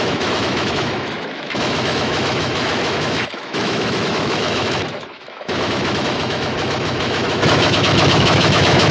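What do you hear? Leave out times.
Gatling gun firing long rapid bursts in a western film's soundtrack.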